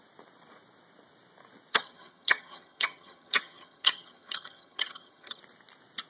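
A person chewing a crunchy coconut-and-caramel Girl Scout cookie (Caramel deLites), with crisp crunches at a steady pace of about two a second, starting about one and a half seconds in.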